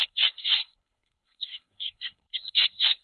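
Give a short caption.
Blue tit nestlings cheeping: short, high calls in quick, irregular clusters.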